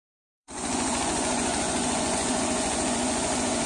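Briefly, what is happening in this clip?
Small stationary diesel engine running steadily under load, driving a dry coffee huller that is hulling dried coffee cherries.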